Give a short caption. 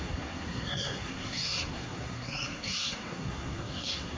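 A flock of cockatoos calling.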